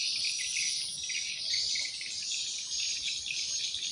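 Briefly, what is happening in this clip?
Insects chirring in a dense, unbroken, high-pitched chorus that swells and fades slightly.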